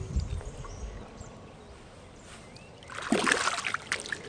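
A small carp being released thrashes and splashes in shallow water at the muddy river edge, a loud splashy burst lasting about a second and a half from about three seconds in. A low rumble comes first, near the start.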